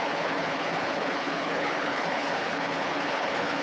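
Steady background hiss of room tone with a faint low hum, with no distinct handling sounds.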